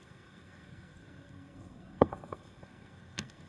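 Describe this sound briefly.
Handling noise on a microphone.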